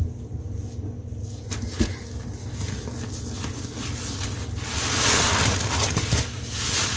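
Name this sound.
sponge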